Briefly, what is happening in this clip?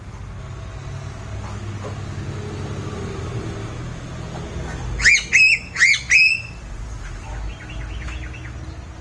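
Sulawesi crow (piping crow) calling: loud, short, high notes that slide upward, given in quick runs.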